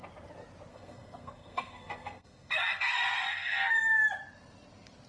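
A rooster crowing once, about three seconds in, lasting about a second and a half and ending on a drawn-out note.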